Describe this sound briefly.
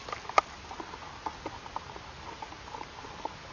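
Small wood-burning camp stove's fire crackling.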